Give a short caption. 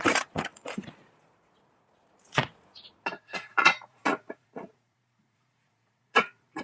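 Old metal hand tools clinking and clattering as they are rummaged through in a wooden box.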